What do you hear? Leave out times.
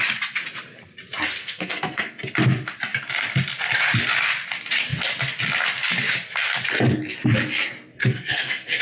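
Collie puppies' claws clicking and scrabbling on a laminate floor and a wooden balance board, with repeated thumps as the board rocks and knocks against the floor.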